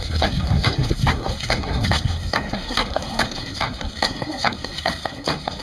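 Homemade PVC ram pump running: its waste valve clacks shut about three times a second, each slam sending a spurt of water splashing out of the valve fitting.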